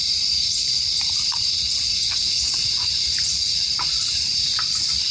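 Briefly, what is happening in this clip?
Night-time insect chorus.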